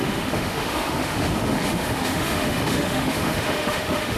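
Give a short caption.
Two coupled ICE-T electric tilting trainsets rolling past slowly as they depart, wheels clicking steadily over rail joints and points, with a faint steady tone under the running noise.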